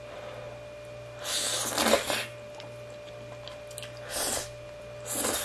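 Three short breathy gusts as a person blows on steaming-hot instant noodles to cool them and takes them into her mouth, with slurping. A faint steady hum underneath.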